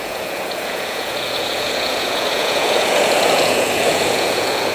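Road traffic and wind rushing past a helmet-mounted camera on a moving bicycle. The noise swells about three seconds in as a vehicle passes close by in the adjacent lane, then eases off.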